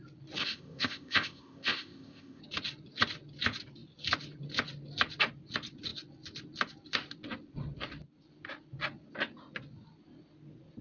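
Serrated kitchen knife chopping a green bell pepper on a plastic cutting board: quick, irregular knocks of the blade striking the board, about three a second, stopping shortly before the end.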